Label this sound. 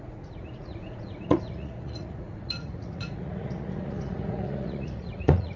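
throwing knife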